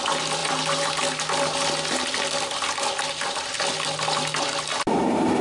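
Wort running out of a cooler mash tun's valve and splashing into the vessel below: a steady pour after mash-out. It cuts off suddenly about four and a half seconds in.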